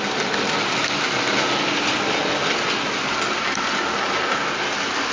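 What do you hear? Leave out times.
Model railway trains running on the track: a steady whirring, rattling noise from the motors and wheels, with a few scattered sharp clicks as the wheels cross rail joints.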